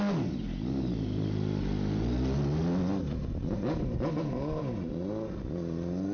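Suzuki GSX-R 600 sport bike's inline-four engine revving and pulling away, its pitch rising and falling with the throttle several times and climbing again near the end.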